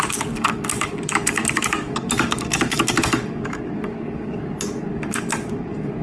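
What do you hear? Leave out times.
HP GK320 mechanical keyboard being typed on.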